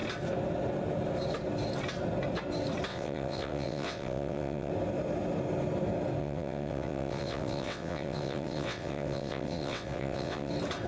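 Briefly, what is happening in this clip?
Homemade hydraulic forging press running steadily with a constant hum while it squeezes a hot damascus steel billet. Spells of sharp crackling and ticking come and go over it.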